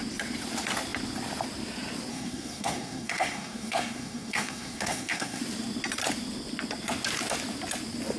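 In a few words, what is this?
bamboo chopping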